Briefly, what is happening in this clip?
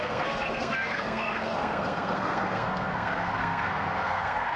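A field of Ford Crown Victoria V8 race cars running flat out on a dirt oval, a steady loud drone of engines rising and falling in pitch as cars accelerate and pass.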